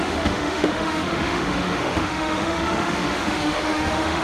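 Several Porsche race cars with flat-six engines running together as a pack passes through a corner, a steady blend of overlapping engine notes.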